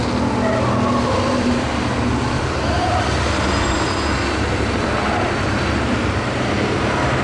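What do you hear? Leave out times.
Steady low rumble of road traffic, with no distinct knocks or rattles standing out.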